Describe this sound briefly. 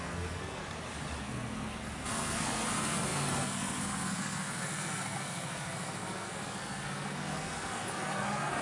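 Supercar engines one after another.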